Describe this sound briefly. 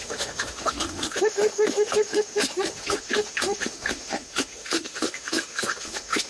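Wild boars grunting, with a dense run of sharp clicks and smacks throughout like pigs chewing.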